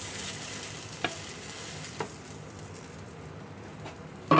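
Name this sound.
frying pan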